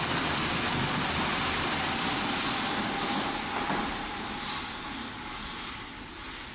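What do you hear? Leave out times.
A Berlin U-Bahn train pulling out of an underground station, its wheels and running gear making a loud rumble with a couple of knocks.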